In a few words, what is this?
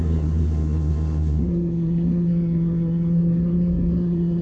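UTV engine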